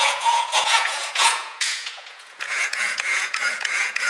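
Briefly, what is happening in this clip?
Woodworking on a small piece of wood.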